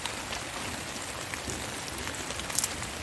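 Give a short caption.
Steady rain falling.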